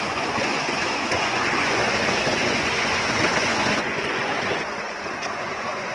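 Steady rushing outdoor noise with no distinct events, cutting off abruptly at the very end.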